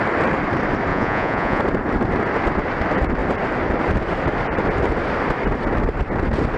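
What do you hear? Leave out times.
Loud, steady wind noise buffeting the microphone of a camera mounted on a racing bicycle moving at race speed, masking any other sound.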